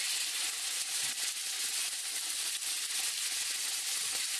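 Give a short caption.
Raw chicken pieces sizzling in a frying pan of a little hot oil: a steady hiss with frequent small crackles and spits.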